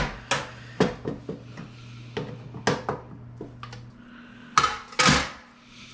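Metal clinks and knocks of a paint can and its lid being handled and opened on an aluminium work platform, with a louder scrape about five seconds in. A steady low hum runs underneath and drops out for about two seconds near the end.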